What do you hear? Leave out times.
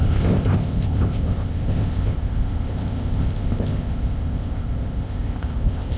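Cabin sound of a Hyundai New Super Aerocity city bus under way.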